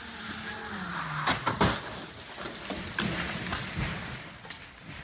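A car speeding along a wet road, the hiss of its tyres on the water rising as it approaches. About one and a half seconds in it crashes: a quick cluster of loud, sharp impacts as it hits the roadside, then a few lighter knocks.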